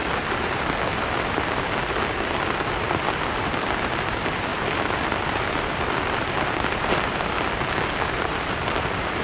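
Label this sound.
rain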